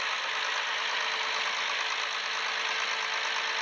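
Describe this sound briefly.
Ursus 1224 tractor's diesel engine running steadily, freshly rebuilt and being run in after a major overhaul.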